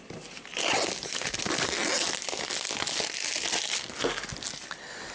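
Plastic shrink-wrap being crinkled and torn off a cardboard Blu-ray slipcase: a dense run of crackling that starts about half a second in and eases off near the end.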